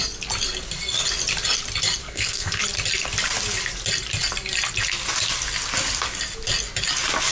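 Fork stirring in a glass bowl: faint, quick clinks and scrapes of the tines against the glass as instant mashed potato flakes are mixed into hot milk and water.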